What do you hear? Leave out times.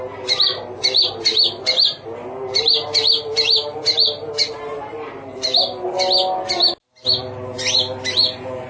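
Scarlet minivet (sepah raja) calling.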